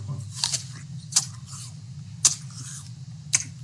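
Apple being bitten and chewed close to the microphone: about five sharp, crisp crunches over a steady low hum.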